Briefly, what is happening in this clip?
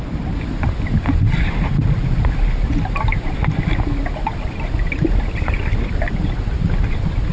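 Muffled underwater ambience heard through a submerged camera's waterproof housing: a low steady rumble with scattered faint clicks and a few brief hissing swells.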